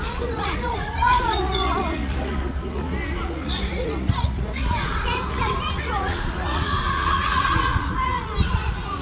Luisenstädischer Kirchpark, Berlin - playground ambience
Luisenstädischer Kirchpark, Berlin, playground ambience on a autum Sunday afternoon
(Sony PCM D50, DPA4060)